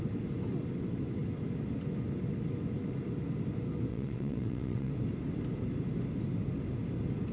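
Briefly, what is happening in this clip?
Steady low rumble of a Boeing 737-800's cabin noise in flight during the descent to land.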